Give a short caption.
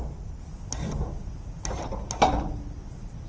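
Irregular metallic clicks and knocks from a QuickJack lift and the fuel-tank cage on it as it is lowered.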